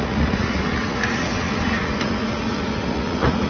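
Steady mechanical hum and water-pump noise from aquarium equipment running, with one short click about three-quarters of the way through.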